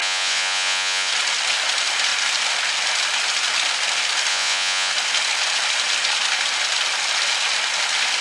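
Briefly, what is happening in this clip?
Small waterfall spilling over a rock ledge into a stream.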